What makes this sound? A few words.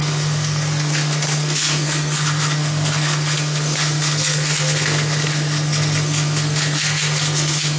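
paintbrush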